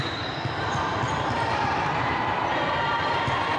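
Basketball bouncing on a sports hall floor, a few separate thuds echoing in the hall over low background chatter.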